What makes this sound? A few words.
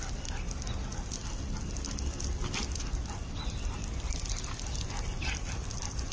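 dog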